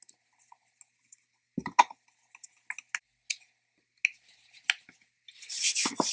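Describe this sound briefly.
Small clicks and knocks of a metal handle cover being handled, fitted and screwed down with a screwdriver.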